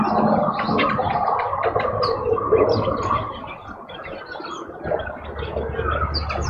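Several wild birds chirping and calling at once: many short high chirps and whistled notes over a busier, lower chatter, thinning out briefly past the middle.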